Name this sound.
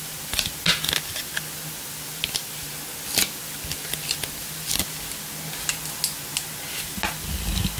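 eyeshadow crushing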